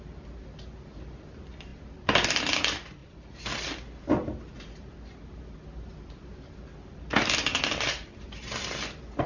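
A deck of oracle cards being shuffled by hand. There are two short bouts of rapid card noise, about two seconds in and again about seven seconds in, each followed by a couple of softer shuffles.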